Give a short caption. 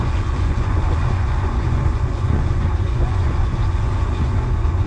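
Twin 250 outboard motors running steadily at low speed, under a loud, even low rumble.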